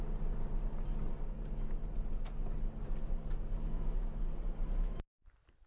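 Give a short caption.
Truck engine running steadily with low road rumble while driving.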